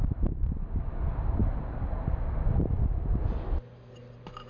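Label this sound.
wind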